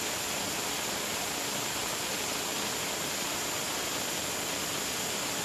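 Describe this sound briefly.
Steady, loud din of aluminium can production-line machinery: an even roar with a few steady hum tones.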